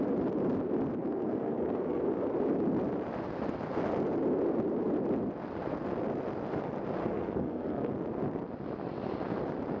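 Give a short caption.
Airflow rushing over the onboard camera's microphone on a 3-metre Ka8b model glider in flight, a steady windy noise with no engine.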